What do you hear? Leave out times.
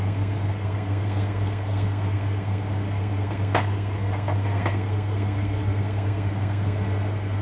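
Steady low hum with a faint even hiss, like a kitchen fan or appliance running.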